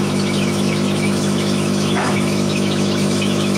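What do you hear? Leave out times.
Aquarium pump humming steadily under a soft wash of bubbling, trickling water.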